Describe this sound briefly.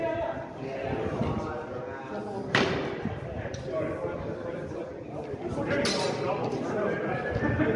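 Singlestick sparring.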